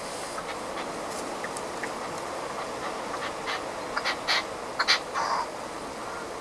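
Red-legged partridge calling: a few faint short chirps in the first half, then a cluster of louder, short, rasping calls about three and a half to five and a half seconds in, over a faint steady hiss of open air.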